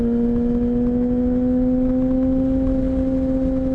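Yamaha R1 sportbike's inline-four engine running at steady revs, its pitch creeping slightly upward, over low wind and road rumble.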